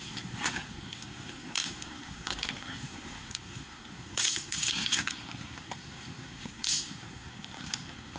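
Dry wood cracking and snapping at a small open campfire as sticks are pushed into the flames: three loud sharp cracks a couple of seconds apart, with fainter crackles between them.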